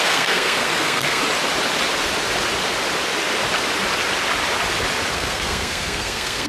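Steady rush of flowing water, like a fast stream, with one small click a second in. It stops abruptly near the end.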